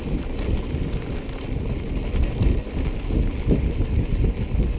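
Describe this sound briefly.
Wind buffeting the microphone over the continuous rattle and clatter of a bicycle rolling over a rough track.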